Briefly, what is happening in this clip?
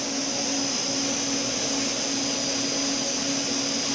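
Loud, steady machine-room drone of cooling fans and air handling around an electrical switchboard.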